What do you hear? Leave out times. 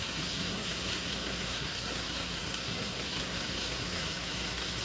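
JCB tracked excavator's diesel engine running steadily while the machine digs, with an even low throb.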